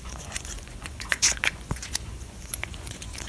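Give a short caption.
Cat licking a paste treat from a squeeze packet: faint, irregular wet clicks of its tongue.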